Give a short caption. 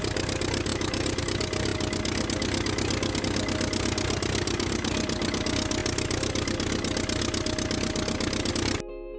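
Small battery-powered DC motor driving a homemade conveyor belt, running steadily with a mechanical rattle.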